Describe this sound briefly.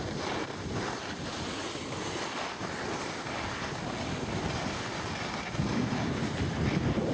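Wind rushing over the microphone of a camera carried by a moving skier, with skis hissing over packed snow.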